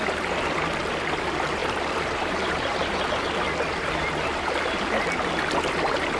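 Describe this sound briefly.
Steady running water, like a babbling stream, holding even throughout.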